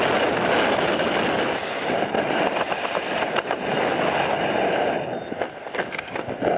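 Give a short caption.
Freefall wind rushing over the camera's microphone during a skydive, a loud steady roar.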